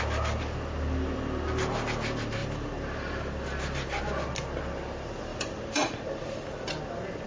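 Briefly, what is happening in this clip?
Knife cutting through a tomato held in the hand, in several short runs of scraping strokes.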